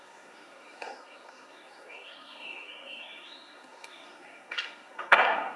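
Small metal clicks and a light scraping as circlips are worked off the brake shoe assembly of a Lambretta TS1 engine with circlip pliers. A louder metal clatter comes about five seconds in.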